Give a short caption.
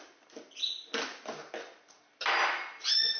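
Corrugated cardboard shipping case being torn open by hand: a series of irregular rips, scrapes and rustles of cardboard, several with short high squeaks.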